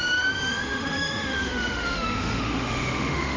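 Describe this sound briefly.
Ambulance sirens in traffic.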